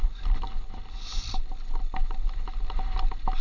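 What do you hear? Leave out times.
Mountain bike rolling fast down a rough dirt trail: wind buffeting the action camera's microphone as a loud low rumble.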